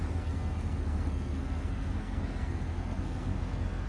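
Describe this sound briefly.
City street traffic.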